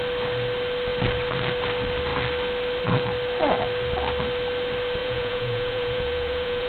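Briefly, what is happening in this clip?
A steady hum at one even pitch.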